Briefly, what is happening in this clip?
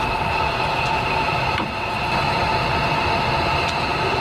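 Steady hiss of a propane camp stove burner under a pot.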